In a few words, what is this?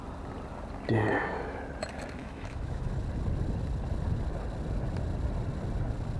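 voice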